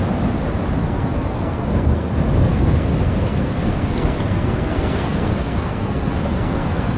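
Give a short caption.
Ocean surf breaking and washing against the boulders of a rock jetty.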